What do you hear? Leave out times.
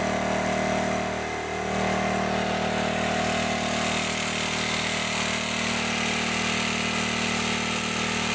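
Portable generator's engine running steadily.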